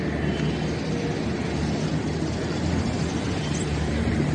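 Steady background noise with a faint low hum, without distinct events.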